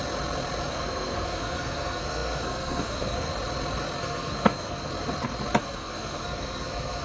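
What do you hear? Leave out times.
Steady hum and whine of machinery running.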